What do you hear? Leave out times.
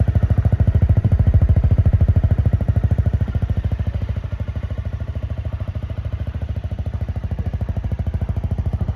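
Honda CRF250L Rally's single-cylinder four-stroke engine idling steadily, its level rising and falling a little over the stretch.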